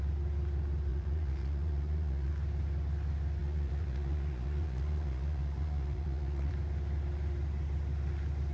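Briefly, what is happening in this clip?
A steady low rumble.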